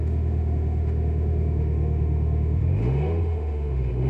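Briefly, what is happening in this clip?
BMW M42 1.8-litre four-cylinder engine heard at the exhaust tip, idling steadily after a cold start through an exhaust with a newly welded-in twister resonator.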